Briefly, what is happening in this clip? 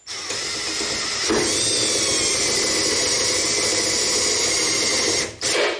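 Cordless drill boring through the car's bodywork to enlarge the spoiler mounting holes.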